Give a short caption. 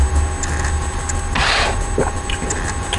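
Drink can opened.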